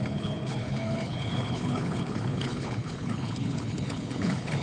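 Vehicle driving on a rough off-road track: a steady engine and road rumble with scattered brief knocks.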